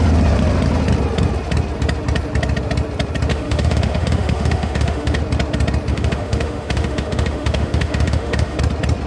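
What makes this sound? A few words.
engine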